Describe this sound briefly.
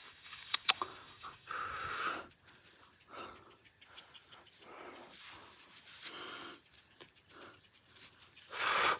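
Insects shrilling in a steady, high, even tone. Over it come scattered soft rustles and a few sharp clicks.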